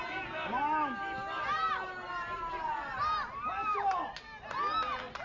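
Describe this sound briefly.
A crowd of parents and children at a youth softball game shouting and cheering, many voices overlapping, after a quieter stretch of scattered talk.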